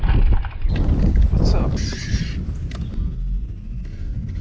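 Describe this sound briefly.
A steady low rumble with several short bursts of hiss.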